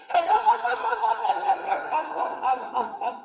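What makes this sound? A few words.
laughter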